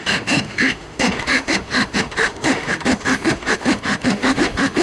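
Saw blade of a Victorinox One-Hand Trekker Swiss Army knife sawing through a thin bush honeysuckle branch with quick back-and-forth rasping strokes. A few strokes, a short pause about a second in, then a steady run of about five strokes a second.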